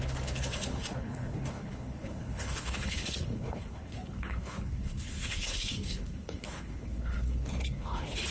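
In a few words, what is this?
knife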